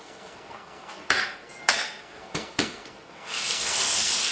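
Plastic storage tote having its snap-on lid pressed down: four sharp plastic knocks and snaps, then a longer rushing noise that swells and fades about three and a half seconds in.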